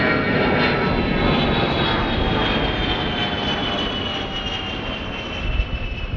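A Boeing E-3A Sentry's four TF33 turbofan engines run loud as the jet draws away after passing overhead. The noise is dense, with a whine of several tones that slowly fall in pitch and fade. Gusts of wind buffet the microphone with low thumps near the end.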